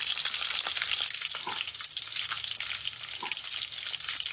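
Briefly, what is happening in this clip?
Chicken wings deep-frying in a wok of hot oil.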